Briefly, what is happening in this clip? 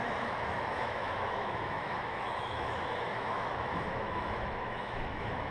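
A pack of 1/10-scale electric RC stadium trucks racing on a carpet track: a steady whirr of motors and tyres.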